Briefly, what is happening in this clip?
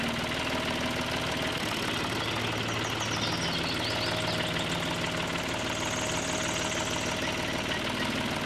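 Engine running steadily.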